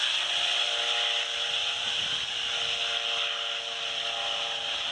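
Helicopter flying away after take-off: a steady high-pitched whine with a few held tones over rotor noise, slowly fading as it gets farther off.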